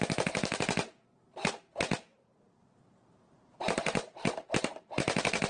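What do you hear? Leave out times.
Echo 1 P90 airsoft electric gun firing full auto in rapid bursts.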